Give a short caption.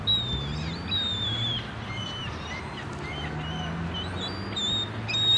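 A flock of Canada geese and gulls calling in short, high-pitched squawks and squeals.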